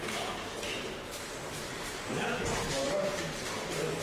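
Speech at a lower level than the surrounding talk, in short phrases with pauses between them.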